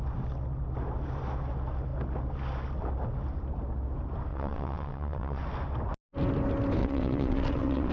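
Wind buffeting the microphone, with the rush of water and the low drone of a boat's motor. After a brief break about six seconds in, an outboard motor runs with a steady hum under wind and water noise.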